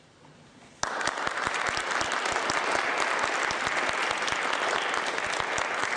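Audience applause that breaks out suddenly about a second in and carries on as dense, steady clapping.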